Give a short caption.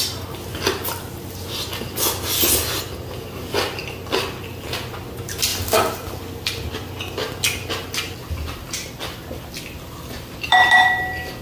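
Eating sounds: chopsticks and a wooden spoon clicking and scraping on ceramic dishes and a glass bowl, with soft mouth sounds in between.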